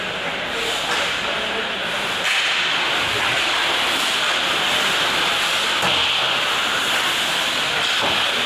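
Ice hockey rink noise: a steady hiss of skate blades scraping the ice over the rink's background, with players' voices, and a knock about eight seconds in as play reaches the net.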